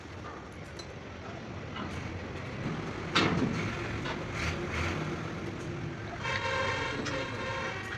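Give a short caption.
Running vehicle noise.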